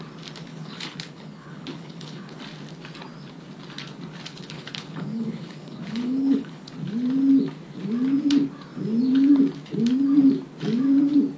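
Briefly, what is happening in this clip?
Racing pigeon cooing.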